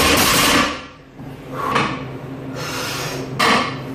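Loaded barbell with iron plates set down on the floor, a sharp metal clang with ringing that dies away over about a second. A fainter knock follows, then a second sharp clank just before the end.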